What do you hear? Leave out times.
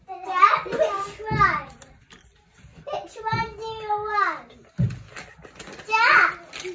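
A young child's high-pitched voice in five or so short phrases with brief pauses between them, the words unclear.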